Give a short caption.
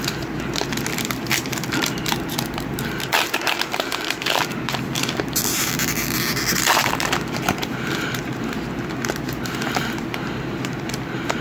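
Foil trading-card pack (2020 Panini Legacy football) crinkling and crackling in the hands as it is worked open.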